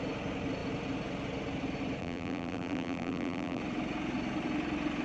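Truck engine idling steadily, with a single short click near the end.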